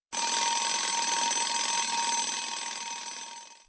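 Bell alarm clock ringing steadily. It starts just after the beginning and fades out over the last second or so.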